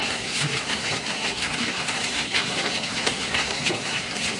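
Water pouring from a PVC pipe outlet into a fish tank, a faint, steady splashing trickle.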